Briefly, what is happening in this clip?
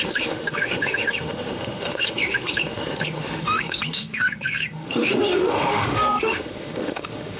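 Outdoor wood-fire cooking sounds: a steady crackle and hiss from the burning fire, with sharp clinks of steel pots, lids and a ladle.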